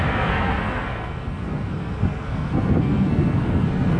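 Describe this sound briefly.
Heavy jet airliner's engine noise, a broad rush with a faint whine.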